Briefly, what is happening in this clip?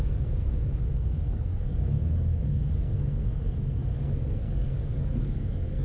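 Steady low rumble of city street traffic.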